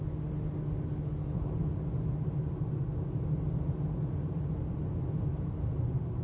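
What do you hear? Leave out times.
Cabin sound of a Volkswagen Jetta 1.4 TSI turbo four-cylinder pulling at highway speed during a rolling acceleration: a steady engine drone over road and tyre noise.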